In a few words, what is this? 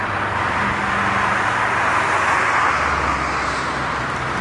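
road traffic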